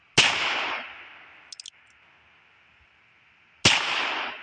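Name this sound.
revolver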